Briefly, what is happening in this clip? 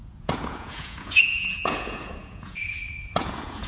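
Tennis rally on an indoor hard court.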